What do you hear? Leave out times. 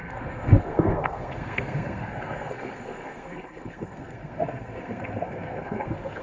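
Scuba divers' exhaled bubbles gurgling from their regulators, heard underwater through a camera housing as a muffled, continuous rush.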